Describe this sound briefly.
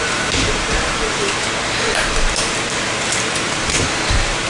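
Scattered light clicks and taps of baseball cards being handled and slid into rigid plastic toploaders.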